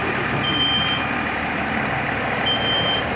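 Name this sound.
smoke detector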